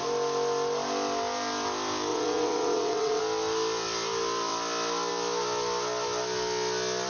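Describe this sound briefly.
410 sprintcar V8 race engine running on an engine dyno.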